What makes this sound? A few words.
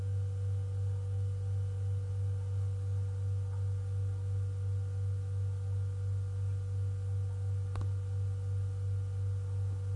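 hum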